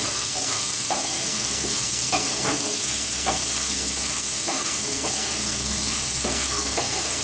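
Potato cubes and soaked chickpeas sizzling in hot oil in a kadai, stirred with a wooden spatula that scrapes and knocks against the pan again and again over a steady frying hiss.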